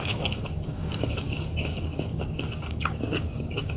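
A person chewing a mouthful of crispy fried chicken sandwich: faint, scattered crunches and mouth clicks, with one sharper click about three seconds in.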